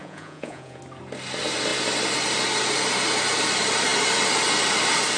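Instant boiling-water kitchen tap running: a steady hiss of near-boiling water and steam jetting into the sink, starting about one and a half seconds in.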